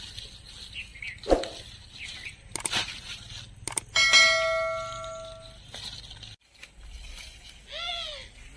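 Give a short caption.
Spinach leaves being snapped off and rustled by hand: faint, scattered crisp snaps and rustling.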